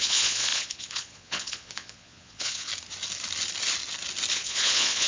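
Crinkling and rustling of a small wrapped jewelry package being handled and worked open, with a short lull about one and a half seconds in.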